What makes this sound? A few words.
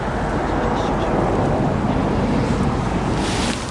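wind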